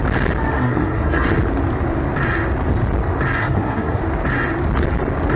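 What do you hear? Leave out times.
Car cabin noise while driving: a steady low engine and road rumble.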